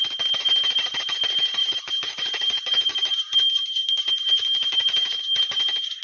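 Handheld puja bell rung rapidly and continuously during aarti, its clapper striking many times a second and the ringing held on one high note; it stops near the end.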